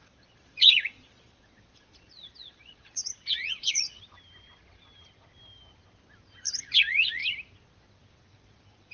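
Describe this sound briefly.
Birds chirping.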